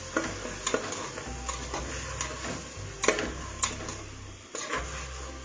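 A slotted steel spatula stirs onion and ground green masala paste frying in oil in an aluminium pressure cooker. A steady sizzle runs under irregular sharp scrapes and taps of metal on the pot.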